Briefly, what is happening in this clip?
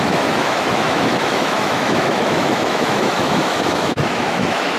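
Ocean waves breaking and rushing in a steady roar of surf, with wind buffeting the microphone. The sound is broken by a few sudden cuts.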